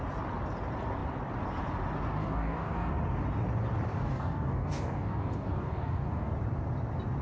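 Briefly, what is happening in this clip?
Steady outdoor rumble of motor-vehicle traffic.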